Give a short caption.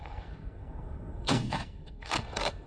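Shotgun shots.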